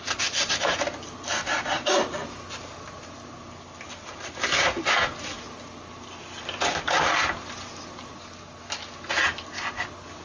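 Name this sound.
water tap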